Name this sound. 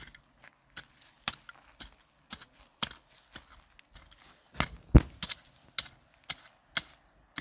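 dishwashing, hoe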